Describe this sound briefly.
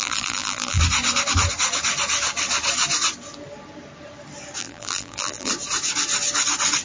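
Paintbrush scrubbing watercolour back and forth on sketchbook paper: rapid scratchy rubbing in several spells with short pauses between them.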